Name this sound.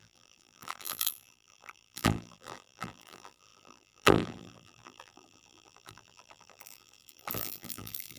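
fruit bunches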